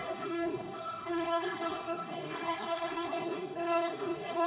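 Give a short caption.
Commuter train horn sounding in repeated long blasts as the train approaches, with a rising rumble as it draws near.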